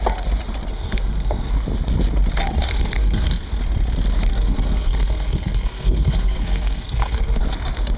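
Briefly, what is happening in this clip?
Mountain bike riding over a rough woodland trail, recorded from a camera on the seatpost: a continuous low rumble with frequent rattles and knocks from the bike and camera mount over the ground.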